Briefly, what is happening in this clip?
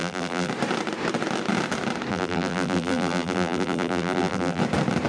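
Daytime aerial fireworks going off overhead: shells bursting into white smoke and white crackling stars.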